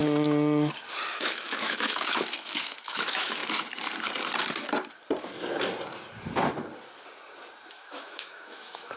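Hands rummaging through a drawer of medicine boxes and packets: crinkling and rustling of cardboard and plastic packaging with small knocks, and one sharper click about six and a half seconds in. A steady held tone ends about a second in.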